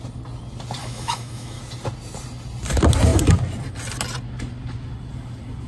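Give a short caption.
Shop room tone.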